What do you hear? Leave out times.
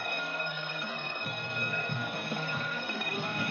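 An alarm bell ringing continuously in one loud, unbroken ring.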